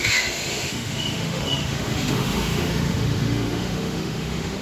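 Busy street traffic heard from a moving cycle rickshaw: a motor vehicle's engine running close by, a little louder in the middle, over steady traffic noise.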